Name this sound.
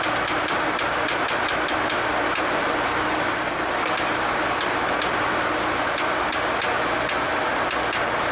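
CD player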